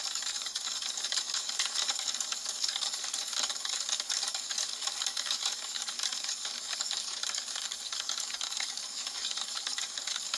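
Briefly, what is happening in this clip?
Steady rain on a window pane: a dense, even stream of quick raindrop taps over a soft hiss.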